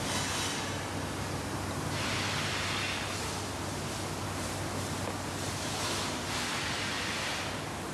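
Steady factory-floor background noise: a broad hiss over a constant low hum. The hiss swells and fades every few seconds, and there is one sharp click about five seconds in.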